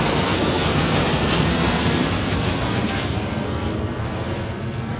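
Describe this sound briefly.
Jet engine noise from a China Southern Airbus A380 climbing away after takeoff, with a whine that slowly falls in pitch and the overall sound fading steadily.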